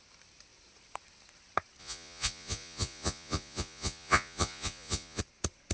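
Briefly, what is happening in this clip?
A small club hammer pounding chillies on a flat stone slab.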